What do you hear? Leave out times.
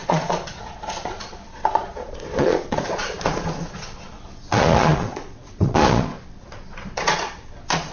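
Rustling and light knocks of things being handled on a table.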